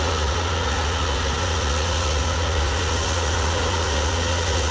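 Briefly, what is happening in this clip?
Bateman RB25 self-propelled crop sprayer's diesel engine running steadily as the machine drives through the crop, slowly growing louder as it comes closer.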